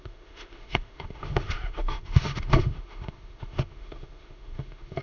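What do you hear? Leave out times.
Handling noise on an action camera's microphone as it rubs and bumps against a backpack and clothing while being carried through a crowd.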